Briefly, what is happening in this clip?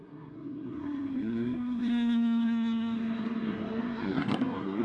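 GT race car passing at speed: the engine note builds, runs loud at high revs and falls in pitch as the car goes by.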